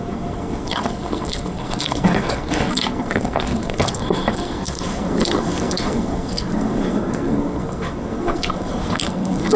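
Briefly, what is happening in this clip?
A person eating close to the microphone.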